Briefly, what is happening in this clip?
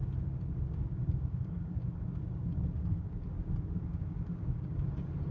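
Car interior road noise while driving: a steady low rumble of engine and tyres heard inside the cabin.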